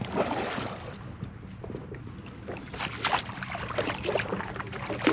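Water sloshing and splashing at the water's edge, with a few sharper splashes about two and a half seconds in.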